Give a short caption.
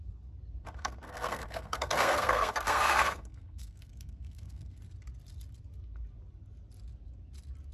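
Cardboard and plastic toy packaging handled, scraped and rustled as a box is opened and a plastic tray emptied, with many small clicks and knocks.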